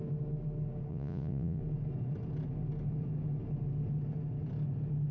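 John Deere 5830 self-propelled forage harvester chopping corn for silage, heard from inside its cab: a loud, steady machine drone with an unchanging low hum.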